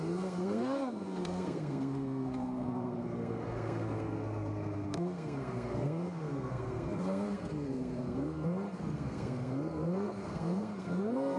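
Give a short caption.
Snowmobile engine revving up and down over and over as it is ridden through deep snow.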